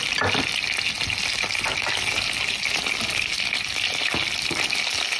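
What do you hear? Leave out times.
Mushrooms with spring onion sizzling in a hot frying pan, with a spatula scraping and knocking against the pan a few times.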